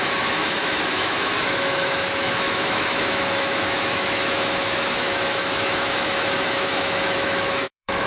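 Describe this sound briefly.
Ship's engine-room machinery running.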